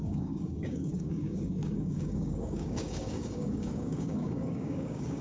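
Inside a PAZ 32054 bus under way: its ZMZ-5234 petrol V8 engine pulls steadily with a low drone, mixed with road noise. The sound comes back up right at the start after a brief dip, then holds steady.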